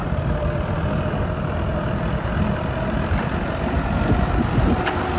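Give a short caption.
Massey Ferguson tractor engine running as it pulls a trailer across a field, its pitch rising slowly, with scattered knocks.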